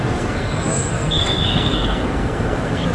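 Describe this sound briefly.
Steady outdoor street ambience: a low rumble of distant traffic with a few short, high bird chirps scattered through it.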